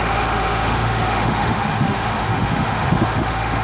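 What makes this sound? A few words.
diesel engine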